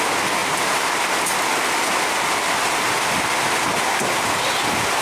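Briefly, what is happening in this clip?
Heavy rain pouring down, a dense steady hiss.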